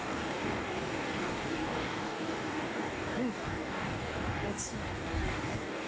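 Steady rush of wind over the microphone together with tyre noise from a bicycle ridden along a paved road.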